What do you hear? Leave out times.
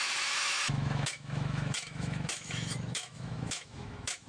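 Angle grinder with a thin cut-off disc cutting through rusty steel plate along a marked knife outline: a steady high whine with a grinding hiss.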